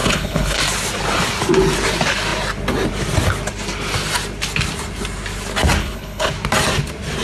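Rustling and handling of a cardboard box and its shredded paper filler, with light scattered taps and one sharper knock about five and a half seconds in.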